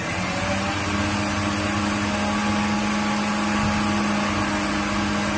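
A machine's steady whir with a low hum cuts in suddenly and runs on evenly.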